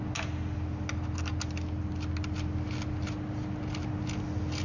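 A 10 mm socket wrench clicking as it unscrews the bolts that hold the ignition coils on a Kia Cerato engine: about a dozen short, sharp metal clicks at uneven spacing. A steady low hum runs underneath.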